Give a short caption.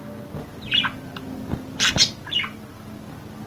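Budgerigars giving a few short, sharp chirps.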